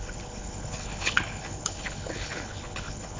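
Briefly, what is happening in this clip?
Mukbang eating sounds: misua noodle soup being slurped and chewed, with scattered short clicks of a metal fork and spoon against a plate. A steady high-pitched whine sits underneath.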